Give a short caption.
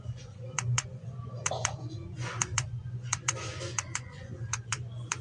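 Small plastic push-buttons on a ring light's inline remote clicking repeatedly, mostly in quick press-and-release pairs, as the light's colour and brightness modes are stepped through. A low steady hum runs underneath.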